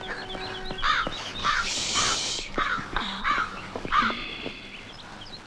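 Crows cawing, a run of about six caws over a few seconds, with smaller birds chirping faintly behind them.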